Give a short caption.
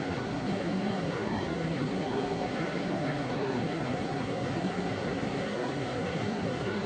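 Steady machinery drone from a large bulk carrier's engines as it comes alongside the berth, with a faint steady whine running through it.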